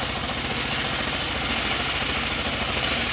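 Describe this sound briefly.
Engine-driven portable circular sawmill ripping a weru (Albizia procera) log into boards: the engine runs steadily under load while the blade cuts through the wood.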